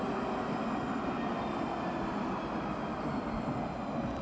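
Alstom Citadis X05 tram rolling past at low speed as it comes into the terminus: a steady rolling noise of wheels on rail, with a faint whine higher up.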